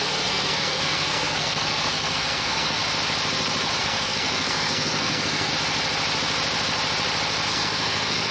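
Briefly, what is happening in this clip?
Band sawmill running steadily, its blade sawing lengthwise through a large Agathis (damar) log.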